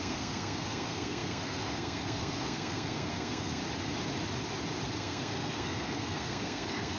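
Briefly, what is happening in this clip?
Waterfall crashing into a plunge pool: a steady, unbroken rush of falling water.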